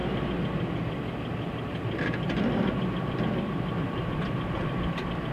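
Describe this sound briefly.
Ford 4x4 pickup truck's engine idling steadily as the truck is eased back toward a boat trailer's hitch.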